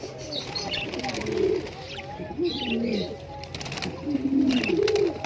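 Pigeons cooing again and again in low, rolling coos, with higher budgerigar chirps and chatter over them.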